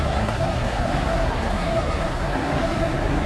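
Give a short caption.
Dodge Ram 3500 pickup with a turbo Cummins diesel, driving on a gravel road and heard from inside the cab: a steady engine drone over a rumble of tyre and road noise.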